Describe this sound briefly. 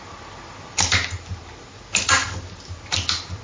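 A horned frog (pacman frog) striking at food held in chopsticks: a series of short, sharp wet smacks and clicks as its jaws snap at the food, several times over.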